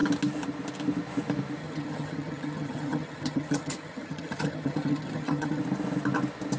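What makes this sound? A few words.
outlet disassembly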